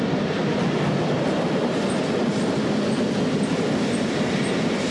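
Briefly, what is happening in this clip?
Seven ÖBB class 1144 electric locomotives coupled together running light and passing close, with a steady mechanical hum carrying a few held low tones.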